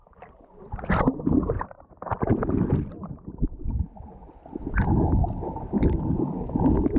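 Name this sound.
underwater water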